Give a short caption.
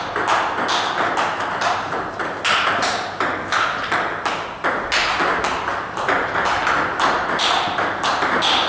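Table tennis rally.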